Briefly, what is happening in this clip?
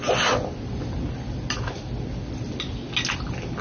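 A person chewing a mouthful of spicy instant noodles and tteokbokki rice cakes.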